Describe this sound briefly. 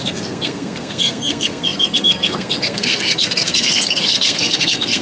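Weaver birds chattering.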